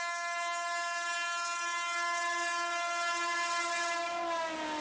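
Indian Railways WAP-7 electric locomotive's air horn sounding one long, loud blast as the train passes at speed. The pitch drops near the end as the locomotive goes by.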